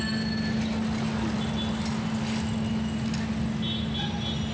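Steady street traffic noise with a continuous low hum, and a few faint, short high tones near the end.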